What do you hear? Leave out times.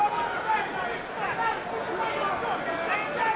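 Arena crowd voices, with shouts and chatter from ringside, during a heavyweight boxing bout.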